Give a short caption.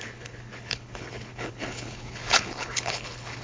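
Nitrile exam gloves being pulled on and adjusted.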